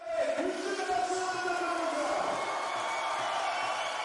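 Crowd in a sports hall cheering and shouting, many voices at once, swelling up about half a second in and then holding steady.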